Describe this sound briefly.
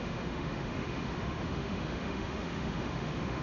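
Steady street traffic noise from cars passing on a multi-lane city road.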